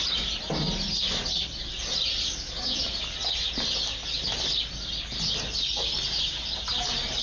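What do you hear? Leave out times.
Farmyard ambience: a steady high-pitched chorus of chirping birds, with chickens clucking now and then and a few sharp knocks.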